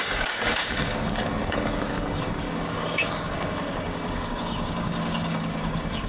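A steel claw hammer striking a cat's paw nail puller four times in quick succession, about three blows a second, with a ringing metal-on-metal clank, driving the claw in between two nailed wooden studs to wedge them apart. After that only a steady low hum remains.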